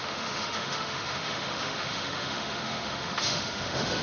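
Safari vehicle's engine running steadily, with one sharp click about three and a half seconds in.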